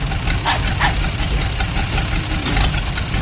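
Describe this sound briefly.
John Deere farm tractor's diesel engine running steadily, coupled by its PTO to a dynamometer.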